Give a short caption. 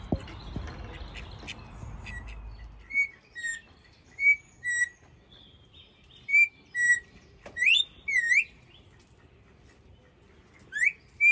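Crimson rosella whistling: clear, ringing notes, some sweeping upward, in four short bursts of two to four notes each.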